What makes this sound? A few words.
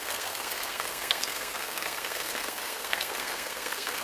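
rain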